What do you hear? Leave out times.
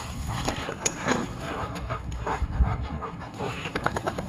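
Bully-breed dogs moving about on bare dirt close to the microphone: scattered scuffs and clicks.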